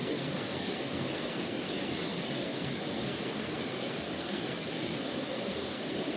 Soundscapes > Nature
Waterfall River Capdella (Spain)
Medium waterfall in the Cabdella River.
river, liquid